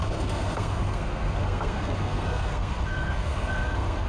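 A vehicle's reversing alarm beeping, one steady pitch at just under two beeps a second, starting about two seconds in, over a low steady engine rumble.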